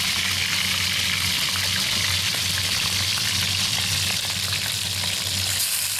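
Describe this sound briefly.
Field rats frying in hot oil.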